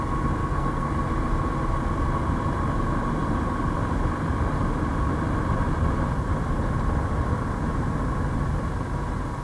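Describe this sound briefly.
Motorcycle engine running steadily while riding, with road and wind noise, heard from a camera mounted on the bike. A steady high whine sits above the engine.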